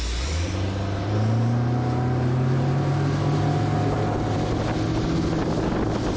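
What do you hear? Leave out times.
115 hp Yamaha V Max SHO outboard motor throttling up.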